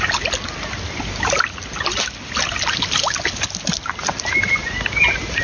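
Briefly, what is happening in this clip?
Short bird calls now and then, over a steady low rumble, with many scattered sharp clicks and knocks.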